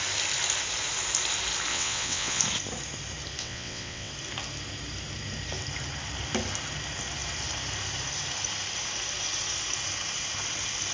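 Small rounds of semolina-and-flour dough for golgappa (pani puri) sizzling as they deep-fry in hot oil, a steady hiss that drops somewhat about two seconds in. A few faint clicks sound over it.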